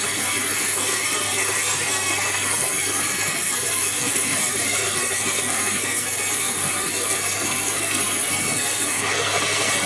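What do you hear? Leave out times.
Sawmill band saw running and ripping a bengkirai hardwood timber fed on a log carriage: a steady hiss of cutting over the machine's hum.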